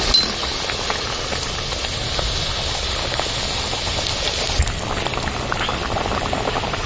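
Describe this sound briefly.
Luchis deep-frying in hot refined oil in an aluminium kadai.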